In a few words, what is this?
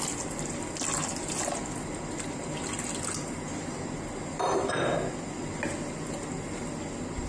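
cooking pot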